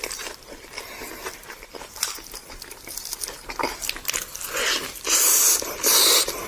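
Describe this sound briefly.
A person biting into and chewing a crisp-fried rice patty (a rice "sandwich"): repeated crunchy bites and crackling chews at an irregular pace.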